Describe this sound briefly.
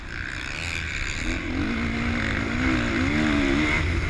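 Honda CRF450 motocross bike's single-cylinder four-stroke engine at race pace, its revs rising and falling again and again as the rider works the throttle through the gears.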